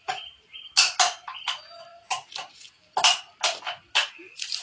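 A run of irregular sharp clicks and crackles from hands working at the rim of a plastic drum, loudest about a second in and again just after three seconds, over a faint steady high tone.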